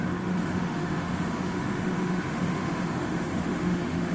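Kubota DC-108X combine harvester's diesel engine running steadily under load while it cuts and threshes rice: an even drone with the thresher's rattle over it. It sounds smooth, with no rough or labouring note.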